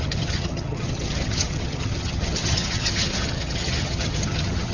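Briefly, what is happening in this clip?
Crinkling and rustling of thin disposable plastic gloves as hands press and shape sticky cooked rice, with a constant crackle, over a steady low hum.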